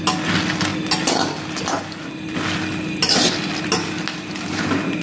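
Peanuts in their shells being roasted in a metal kadhai and stirred with a spatula: repeated scraping sweeps, about one a second, with the shells rattling and clicking against the pan.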